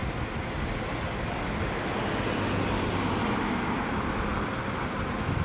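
Diesel engine of a 2018 Spartan Metro Star fire engine running at idle in the station bay, a steady low rumble as the rig powers up to respond.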